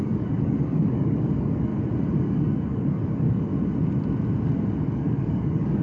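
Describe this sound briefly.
Jet airliner cabin noise heard from a window seat over the wing during descent: a steady, low rumble of engine and airflow with a faint steady whine.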